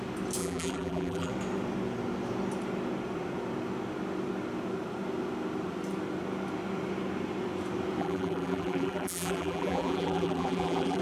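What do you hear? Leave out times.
Arc welding on a steel conduit-pipe frame.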